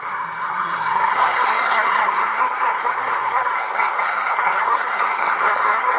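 Diesel engine sound of an Australian T class locomotive, played by a Loksound 5 DCC decoder through a tiny sealed sugar-cube speaker in the model. It has little bass, grows louder about a second in, then runs steadily.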